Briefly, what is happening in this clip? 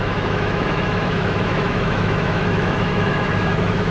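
Farm tractor's diesel engine running steadily under load while driving a Rhino rotary cutter (bush hog) mowing grass.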